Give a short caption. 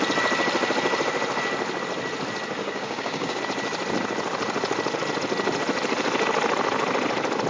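Kamov Ka-32A coaxial-rotor helicopter running.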